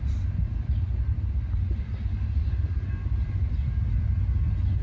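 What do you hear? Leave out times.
Approaching CSX freight train's three diesel locomotives: a steady low rumble that slowly grows louder as they come closer.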